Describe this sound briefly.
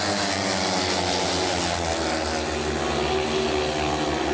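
Four speedway motorcycles racing, their 500 cc single-cylinder methanol engines revving hard, with several engine pitches rising and falling over one another as the riders throttle round the bend.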